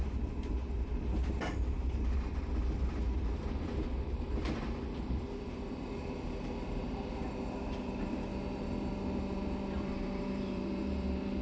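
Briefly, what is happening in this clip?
Inside an SOR NS 12 electric city bus.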